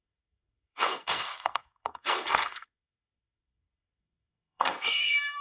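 A domestic cat meowing: a quick run of rough cries about a second in, then, after a pause, one longer, clearer meow.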